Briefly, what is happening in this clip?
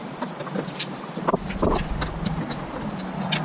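Screwdriver backing out the sun-visor mounting screws in a car's headliner, heard as several bursts of rapid clicking with handling knocks and rubbing in between.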